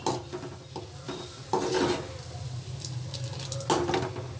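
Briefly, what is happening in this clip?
Steel ladle stirring chana dal frying in hot oil in a kadai, scraping and knocking against the pan.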